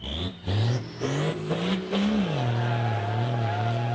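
Pickup truck engine revved in short surges with the pitch climbing for about two seconds, then dropping back and holding a steady high rev. A thin high whine rises alongside the first surges.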